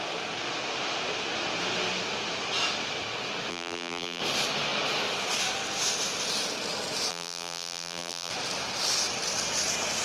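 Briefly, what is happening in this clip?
Steady street traffic: motorcycles and motorcycle tricycles running past on the road.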